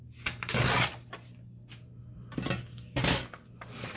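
Paper being torn against the edge of a scalloped-edge ruler, in two rasping rips, one about a second in and one near three seconds in.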